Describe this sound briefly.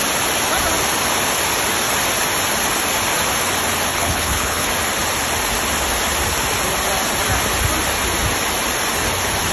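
Muddy flash-flood water rushing and splashing over rocks and down small cascades in a rain-swollen rocky valley.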